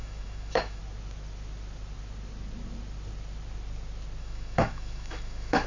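Three sharp light clicks, one about a second in and two near the end, from small photo-etched brass parts being handled at a modelling bench, over a steady low hum.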